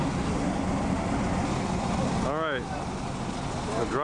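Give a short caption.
Early brass-era car engines running with a heavy low rumble as the cars pull away one after another.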